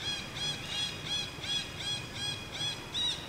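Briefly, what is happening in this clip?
A bird calling.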